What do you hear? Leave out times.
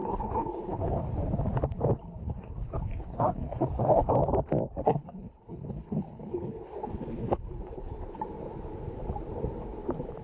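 Muffled sloshing and gurgling of shallow sea water heard with the microphone underwater, a dull churning with the highs cut away.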